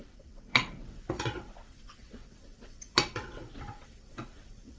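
Metal spoon clinking and scraping against a ceramic bowl of granola: three sharp clinks, the loudest just under a second in, another about half a second later and one about three seconds in, with smaller ticks between.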